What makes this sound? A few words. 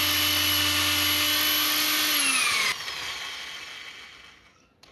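electric drill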